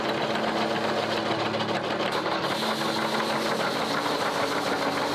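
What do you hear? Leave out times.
Mechanical spring power hammer pounding rapidly on a red-hot steel bar, drawing it out. The blows follow each other in a fast, even, unbroken rhythm.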